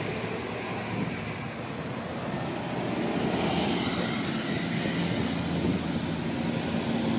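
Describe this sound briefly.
Indonesian tour buses' 'telolet' multi-tone horns playing short rhythmic tunes.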